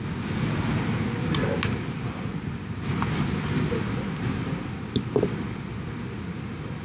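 Puppies stirring in a playroom: faint rustling with a handful of short, sharp clicks, the loudest about one and a half seconds in and again around five seconds in.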